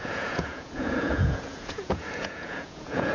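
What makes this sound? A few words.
breathing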